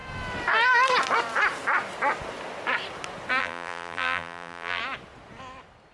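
Waved albatrosses calling during courtship display. A long call with a wavering pitch comes about half a second in, followed by a run of shorter, wobbling calls.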